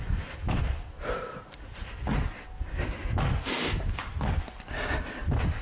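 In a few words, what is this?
footsteps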